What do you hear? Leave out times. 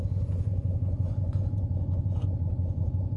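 Vehicle engine idling steadily, with a low, even rhythmic hum.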